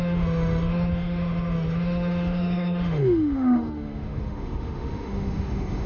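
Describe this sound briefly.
Electric motor and propeller of a flying-wing model plane whining at a steady pitch, heard from on board with wind rushing over the microphone.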